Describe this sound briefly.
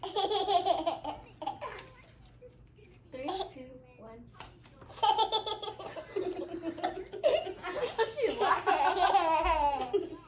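Young children laughing and giggling in several bursts.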